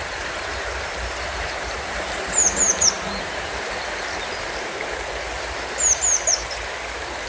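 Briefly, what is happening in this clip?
River water flowing with a steady rush.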